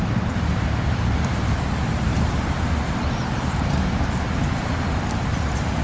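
Steady low outdoor rumble of wind and road traffic.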